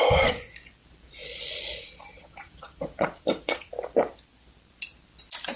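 A man gulping soda from a glass bottle: a run of about six quick, faint swallows, then a louder breath out near the end.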